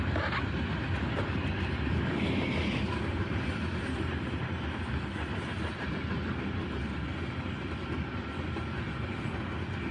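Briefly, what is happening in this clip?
Grain train's covered hopper cars rolling past: a steady rumble and clatter of steel wheels on the rails.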